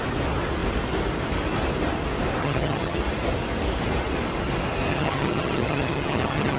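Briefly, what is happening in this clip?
Loud, steady rumble of a subway train in an underground station, with no single event standing out.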